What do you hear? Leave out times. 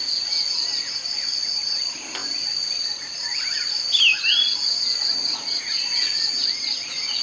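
Steady chorus of insects.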